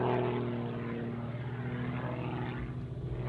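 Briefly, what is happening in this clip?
Zivko Edge 540T aerobatic plane's six-cylinder Lycoming piston engine and propeller during a display, its pitch shifting up and down as power and airspeed change through the manoeuvres.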